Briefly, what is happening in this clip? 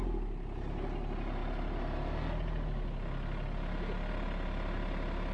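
Compact tractor's engine running steadily at low speed.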